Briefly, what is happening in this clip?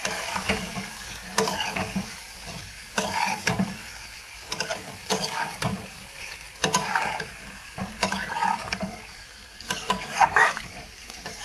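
Flat metal spatula scraping and knocking against a metal karahi in irregular strokes as masala-coated raw catfish pieces are stirred, over a steady sizzle of the spice paste frying in mustard oil.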